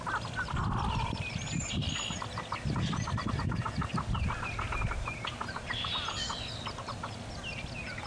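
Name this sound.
duck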